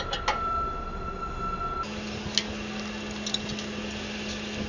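A few faint, scattered metallic clicks of bolts and nuts being handled and hand-started on a transmission mount bracket and cross member, over a steady shop hum. The hum changes abruptly to a lower pitch about two seconds in.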